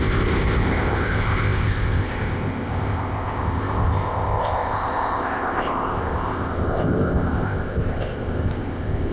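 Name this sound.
vehicle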